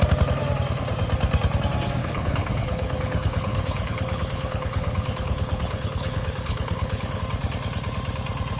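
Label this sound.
walking tractor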